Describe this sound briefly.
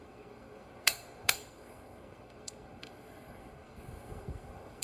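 A ratchet and a click-type torque wrench working on intake manifold bolts, tightening them to torque spec. Scattered ratcheting clicks run through.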